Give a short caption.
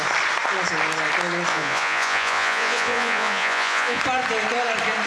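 A crowd applauding steadily and warmly.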